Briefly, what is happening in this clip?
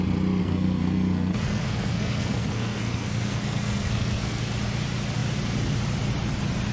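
Pressure washer running steadily, its motor humming under the hiss of the high-pressure jet blasting dirt off a pickup truck's side panels and wheel well.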